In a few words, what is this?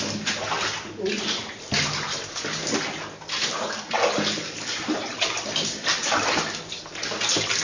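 footsteps in water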